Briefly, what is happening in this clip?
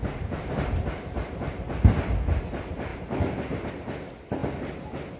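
People talking, the words unclear.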